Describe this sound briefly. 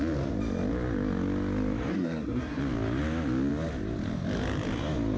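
KTM 350 XC-F four-stroke dirt bike engine, heard from the rider's helmet, revving hard and dropping again over and over as the throttle is worked through the trail.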